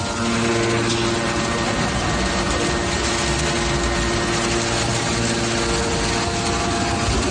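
Hydraulic power unit of a metal scrap shearing baler running steadily: a motor-driven pump hum made of several steady tones over a mechanical noise, with a brief click about a second in.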